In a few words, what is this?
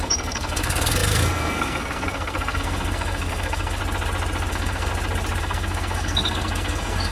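tractor engine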